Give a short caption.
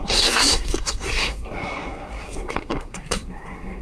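Close-miked wet chewing, lip-smacking and slurping of soft braised pork.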